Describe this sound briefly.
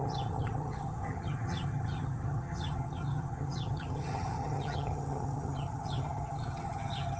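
Birds chirping: many short, high chirps in quick succession, over a low steady rumble.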